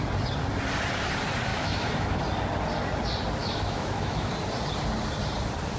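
European goldfinch giving short, high chirps, about one or two a second, over a steady low background rumble, with a brief rush of noise about a second in.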